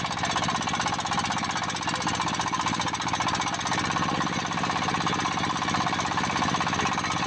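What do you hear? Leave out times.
Homemade circular-saw sawmill running, its large blade ripping lengthwise through durian wood with a loud, steady whine and rasp over the drive engine.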